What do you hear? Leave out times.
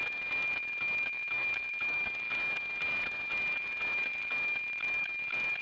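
NOAA 19 weather satellite's APT image signal, received on 137.100 MHz and demodulated to audio.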